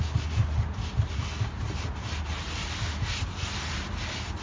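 Hands rubbing and pressing four-way stretch carpet over a van's wheel arch, stretching it into shape: a run of uneven scratchy strokes of palms on fabric.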